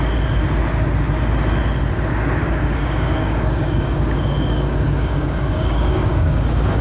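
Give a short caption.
Steady outdoor night ambience: an even rushing noise over a low rumble.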